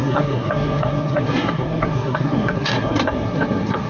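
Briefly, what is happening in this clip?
Scania P410 truck's diesel engine running steadily under way, heard from the cab.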